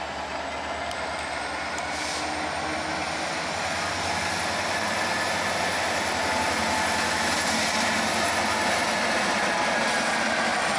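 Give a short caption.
GM 1060 diesel-electric locomotive running light along the track.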